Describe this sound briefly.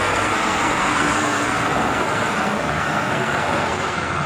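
Highway traffic passing: steady tyre and engine noise of cars and a coach going by, swelling and easing as vehicles pass.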